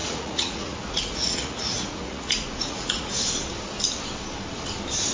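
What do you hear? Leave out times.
Eating by hand from a stainless steel plate: fingers scraping and tapping on the steel while gathering food, heard as a string of short, crisp clicks and scrapes.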